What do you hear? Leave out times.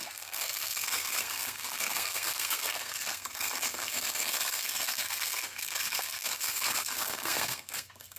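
Crinkly packaging crackling and rustling as it is handled to unwrap a fold-up drinking cup, a lot of noise.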